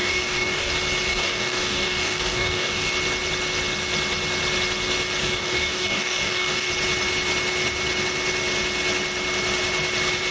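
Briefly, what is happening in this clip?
Cordless drill running steadily, its bit grinding into the side of a glass bottle while water trickles onto the cut as coolant. A constant high whine and a lower hum over a hissing grind, with no change in speed.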